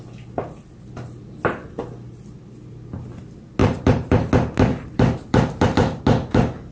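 Metal spoon knocking against a large plastic mixing bowl of thick dressing mix: a few soft clicks while stirring, then about a dozen quick, sharp knocks, about four a second, in the second half.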